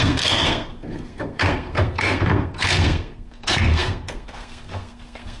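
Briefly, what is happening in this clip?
Woodworking on a bench: pine boards handled, rubbed and knocked together, with short runs of a DeWalt cordless drill-driver sending screws into pocket holes. A faint steady hum sits underneath.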